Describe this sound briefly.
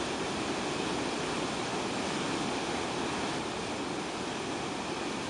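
Fast-flowing river rushing over rocks: a steady, even rush of water with no breaks.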